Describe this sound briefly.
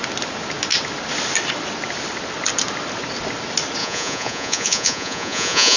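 LEGO bricks being handled and pressed together.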